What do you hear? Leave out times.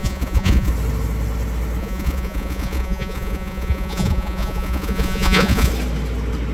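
Rear-loading garbage truck running steadily while its hydraulic bin lifter raises a large wheeled rubbish bin, tips it into the hopper and lowers it again.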